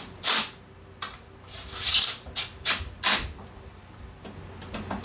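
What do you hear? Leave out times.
Metal tools and drivetrain parts clinking and knocking during work on a scooter's belt drive.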